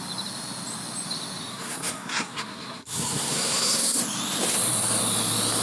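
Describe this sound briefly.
Parrot AR.Drone 2.0 quadcopter's motors and propellers whirring.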